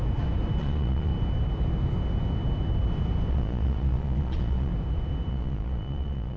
Kidricevo, Slovenia - factory complex ambiance
sitting by railway tracks as darkness fell, watching across the way as a tanker truck emptied its contents at an adjacent building.